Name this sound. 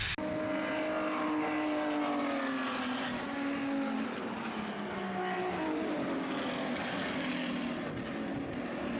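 race car engine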